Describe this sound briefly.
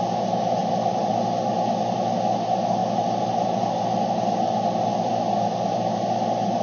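Steady droning hum and hiss inside a vehicle's cabin.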